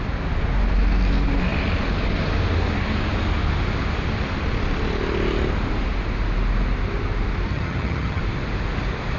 Neihu District - Traffic noise
Corner at the intersection, Sony PCM D50 + Soundman OKM II